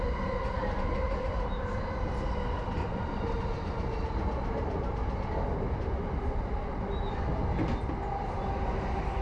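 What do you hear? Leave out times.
Running noise inside a JR Yamanote Line electric commuter train carriage: a steady rumble of wheels on rails with a steady whine over it and a few brief clicks.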